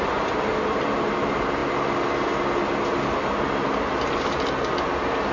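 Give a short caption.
Steady road and tyre noise heard from inside a moving car's cabin, tyres running on wet asphalt.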